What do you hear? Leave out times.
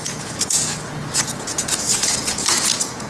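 Glossy hockey trading cards being slid off a stack one by one and peeled apart by hand: irregular light snaps and rustles, a few louder ones along the way.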